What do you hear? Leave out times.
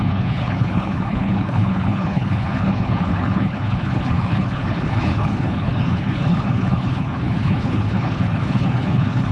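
John Deere 9560STS combine and a tractor running side by side, their engines a steady loud drone under load while the combine harvests corn and unloads it on the go through its auger into a grain cart.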